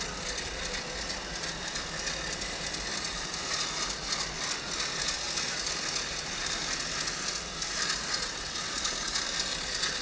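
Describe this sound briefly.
1:10 scale RC4WD Gelande crawler's electric motor and geartrain whining as it crawls over dirt and rocks, the pitch rising and falling with the throttle, over a steady hiss.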